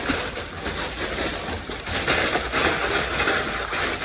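Clear plastic packaging bag crinkling and rustling as it is handled, with irregular soft crackles.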